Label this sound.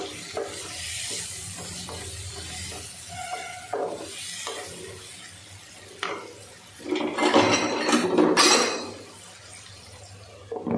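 stirring pan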